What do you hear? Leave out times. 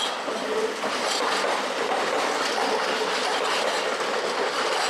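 Kintetsu electric train running through the station, its wheels clacking over rail joints and points.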